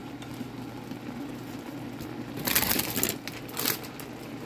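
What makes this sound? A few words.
boiling broth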